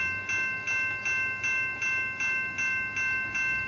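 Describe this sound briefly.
Level-crossing warning bell ringing with rapid, even strokes, signalling a train approaching the crossing.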